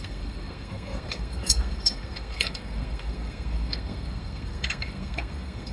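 Rope-rescue gear being handled: a scattered series of light metallic clicks and clinks over a steady low rumble.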